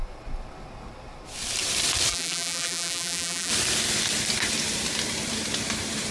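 A glass lid knocks onto a frying pan at the very start. Then, about a second in, corned beef hash (canned corned beef with diced potato and onion) starts sizzling in hot oil in the open pan, with scattered pops, slowly dying down toward the end.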